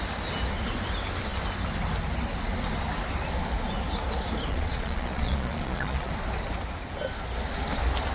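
Riverside ambience: a steady low rush of flowing water, with a short high chirp repeating evenly about once a second.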